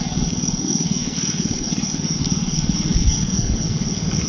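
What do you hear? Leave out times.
Steady high-pitched insect trilling with a fine rapid pulse, over a low rumbling noise, with a few faint knocks.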